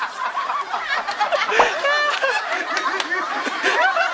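A group of young men laughing and shrieking together, many voices overlapping with shouts and high squealing laughs.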